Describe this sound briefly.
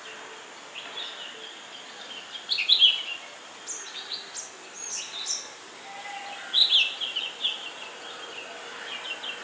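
Bulbuls calling.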